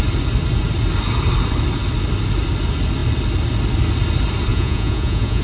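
Steady low background rumble, with a faint high whine running over it.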